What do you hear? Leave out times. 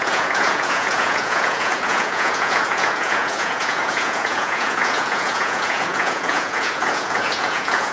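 A small crowd applauding in a room.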